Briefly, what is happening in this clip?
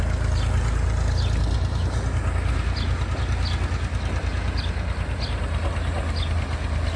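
IMT 558 tractor's diesel engine pulling a three-furrow plough, a steady low drone that eases off and swells again as the tractor works along the field. Short high chirps are scattered over it.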